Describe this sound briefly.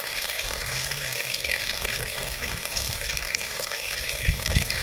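Shallow mountain stream running over rocks close by: a steady rush of trickling water.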